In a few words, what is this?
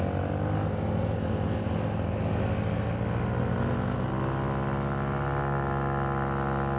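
scooter engine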